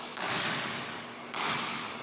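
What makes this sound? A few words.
basketball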